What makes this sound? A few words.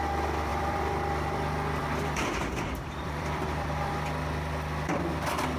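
skid-steer loader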